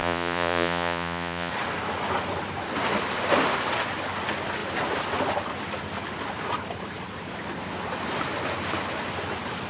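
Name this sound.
waves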